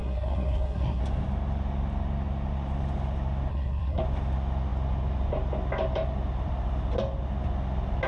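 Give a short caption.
Front-end loader's diesel engine running steadily as its bucket is raised and tipped to dump dirt into a pickup's bed.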